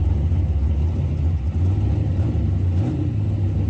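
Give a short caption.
Car engine revved repeatedly.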